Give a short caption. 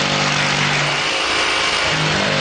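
DeWalt 18V cordless drill hammer-drilling into a solid masonry wall, a steady loud drilling noise throughout.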